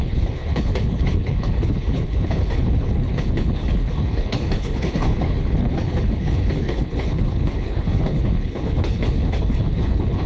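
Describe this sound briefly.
Running noise of a passenger train heard from an open coach doorway: a steady loud rumble of steel wheels on the rails, with irregular clacks as the wheels cross rail joints and points.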